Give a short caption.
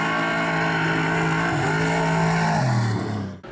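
Trophy truck's engine running hard at steady high revs.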